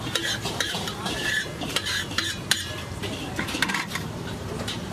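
Metal spatula scraping and clinking across a flat street-food griddle as masala gravy is spread and worked, in a run of short irregular strokes.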